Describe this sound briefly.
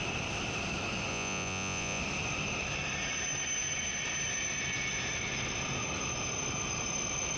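W7 series Shinkansen train pulling slowly into the platform.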